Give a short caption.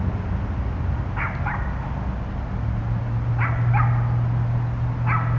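A dog barking: five short barks, mostly in pairs.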